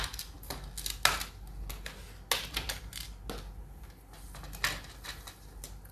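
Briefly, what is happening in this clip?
A tablet's plastic back cover being pried off by hand.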